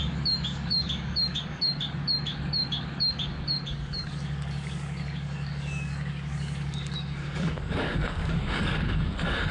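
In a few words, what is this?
bird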